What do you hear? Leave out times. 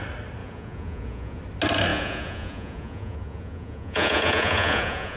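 Power impact wrench hammering in short bursts of rapid rattling blows. There are two brief bursts.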